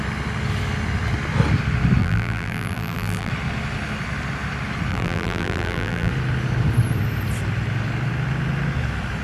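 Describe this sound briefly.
Engine of an aircraft tow tractor running steadily as it pulls an Airbus A330, growing slowly louder as it draws closer.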